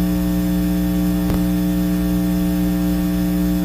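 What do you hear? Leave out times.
Steady low electrical hum with faint hiss and scattered faint clicks: background noise on the soundtrack of silent archival film footage.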